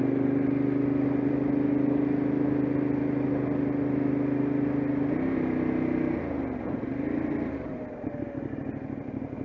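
Motorcycle engine running at a steady note while riding along. Between about five and eight seconds in the pitch falls as the revs drop, and it settles into a lower, quieter pulsing note at low revs.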